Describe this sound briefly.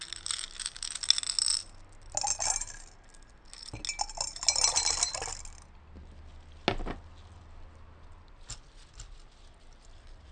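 Pearl beads rattling and clinking against glass as they are tipped from a cut-glass dish into a glass vase of water, in three bursts of clinking.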